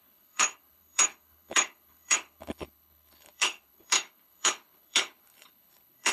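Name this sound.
hammer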